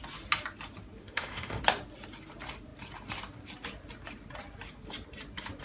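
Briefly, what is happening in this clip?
Hard plastic vacuum hose attachments being handled and pushed together: irregular clicks and knocks, a few of them sharper and louder.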